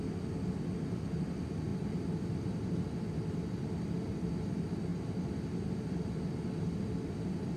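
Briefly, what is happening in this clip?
Steady low cabin drone of a Boeing 787-9 Dreamliner airliner heard from inside the cabin, even and unchanging throughout.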